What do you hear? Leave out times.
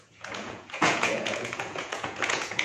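Plastic blister packaging of a toy construction set being handled and pulled open.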